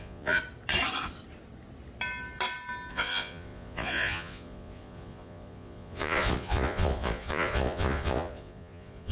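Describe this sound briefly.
Kitchen utensils knocking and clinking against dishes.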